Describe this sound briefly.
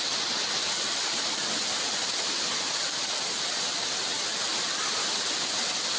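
Heavy rain pouring steadily onto wet ground and puddles: a dense, even hiss.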